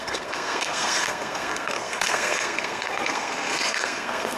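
Ice hockey play: skates scraping on the ice with repeated sharp clacks of sticks and puck, the loudest about two seconds in.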